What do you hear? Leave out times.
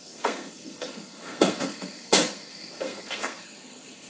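A few separate knocks and clicks of handling.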